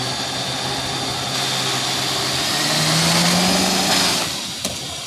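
Small electric RC helicopter spinning up on the ground: the brushless motor whines and the rotors whir, rising in pitch and getting louder about two and a half seconds in, then winding down near the end. A single sharp click comes just before the end.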